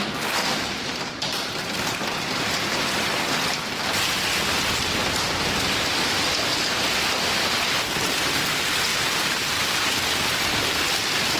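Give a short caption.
A steady rush of falling or spraying water.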